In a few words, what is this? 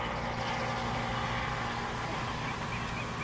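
bird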